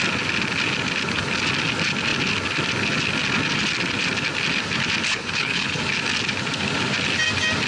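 Steady road and wind noise from a moving vehicle. About seven and a half seconds in, a vehicle horn starts sounding and holds.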